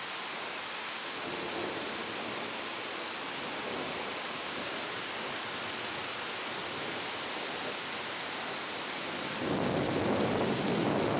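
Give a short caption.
Steady rain hissing through a thunderstorm, with rolling thunder.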